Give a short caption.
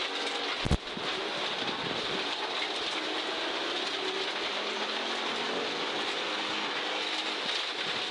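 Onboard sound of a 1983 Audi Quattro Group B rally car at speed on gravel: the turbocharged five-cylinder engine's note rises and falls through the gears over a constant rush of gravel and stones hitting the underside.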